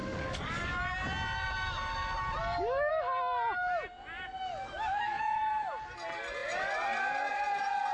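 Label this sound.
crowd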